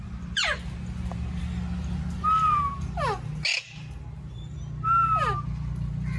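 Indian ringneck parakeets calling: several sharp screeches that sweep steeply down in pitch, the loudest about halfway through, with a couple of shorter whistled notes between them, over a steady low hum.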